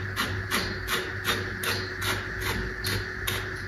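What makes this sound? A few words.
spatula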